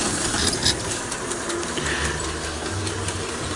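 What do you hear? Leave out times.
Vintage LEGO 12-volt train from set 7725 running round its track, its 12-volt motor giving a faint steady hum with light, irregular clicking.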